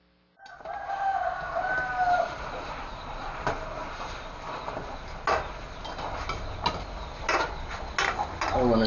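A rooster crows once, starting about half a second in and lasting a second and a half, over a steady background hiss. Scattered sharp clicks and knocks follow through the rest.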